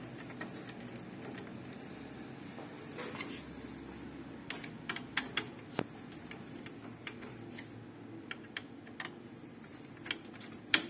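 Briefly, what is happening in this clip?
Scattered clicks and light knocks of plastic and metal as the HP LaserJet P1005's main circuit board is fitted back onto the printer's side frame and its cables handled, over a faint steady hum.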